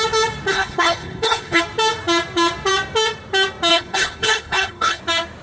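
A tour bus's multi-tone "telolet" air horn playing a quick tune of short notes, about four a second, for some five seconds.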